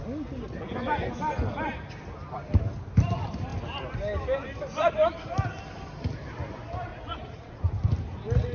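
A football being kicked on an artificial-turf pitch: scattered dull thuds of the ball, with players shouting across the pitch. A louder cluster of strikes comes near the end.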